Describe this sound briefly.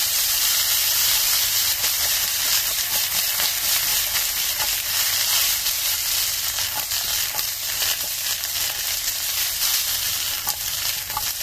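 Large snow-pea pods frying in oil in a nonstick frying pan: a steady sizzling hiss with many faint crackles and ticks.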